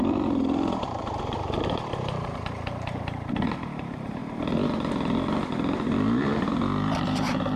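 Dirt bike engine running and being revved, its pitch rising just after the start, easing off, then climbing again in the second half as the bike pulls away slowly. Scattered short clicks and rattles sound over the engine.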